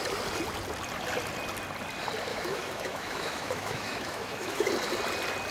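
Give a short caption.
Steady flow of a shallow, fast river current, gurgling and rushing.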